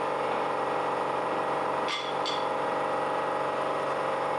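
Steady machine hum in a workshop, with two sharp clicks about half a second apart a little past two seconds in, as of hand tools at work.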